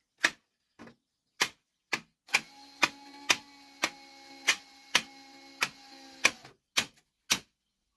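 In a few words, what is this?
knocking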